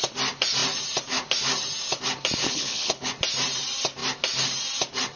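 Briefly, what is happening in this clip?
Autotronik SMT pick-and-place machine at work.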